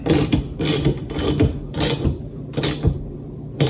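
Irregular sharp metal clicks and taps as the retaining nut is screwed back onto the rear wiper arm's pivot shaft and tightened by hand.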